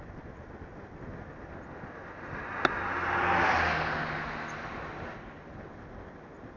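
A motor vehicle passes close by. Its noise swells to a peak a little after two and a half seconds in and drops in pitch as it moves away, over steady wind noise. There is a single sharp click just as it starts to swell.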